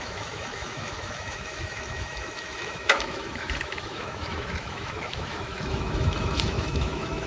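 Wind buffeting the microphone while riding a bicycle, with tyre and road rumble, swelling stronger for a couple of seconds near the end. A single sharp click comes about three seconds in.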